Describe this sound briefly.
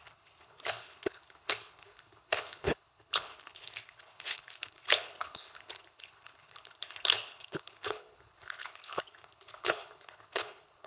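Hands kneading and squishing slime mixed with foam beads and glitter.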